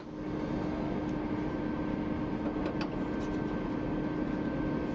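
TEP70BS diesel locomotive running at idle, a steady mechanical hum, with a sharp metallic click just after the start and another about three seconds in from the coupling work between the locomotive and the electric train.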